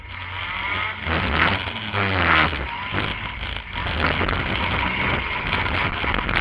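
Compact demolition derby car's engine running inside the cab, revving down and back up between about a half and two and a half seconds in, with a few knocks and rattles from the car.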